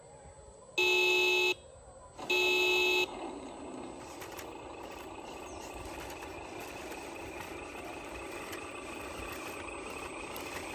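Two horn toots from an RC truck, each just under a second long, followed by a steady mechanical running sound.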